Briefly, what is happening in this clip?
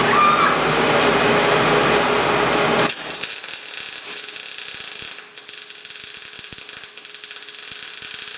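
MIG welder arc crackling and spitting in two long runs while steel filler plates are welded to a steel propeller-shaft tube.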